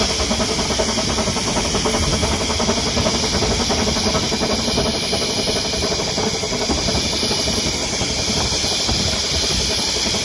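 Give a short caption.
Narrow-gauge steam locomotive Peter Pan, a Kerr Stuart Wren-class saddle tank, working hard up a steep bank: a continuous rush of exhaust chuffing and steam hiss, heard close up from the footplate.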